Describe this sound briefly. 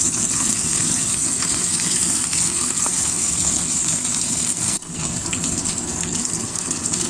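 Pieces of golden pomfret shallow-frying in a little oil in a wok, a steady high sizzling hiss as the fish browns, with a low steady rumble underneath.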